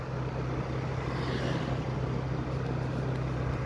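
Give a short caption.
A vehicle engine running steadily, a constant low hum.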